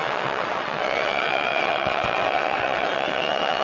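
Large stadium crowd of football supporters, a steady mass of voices. A few thin, high, held whistles sound over it from about a second in.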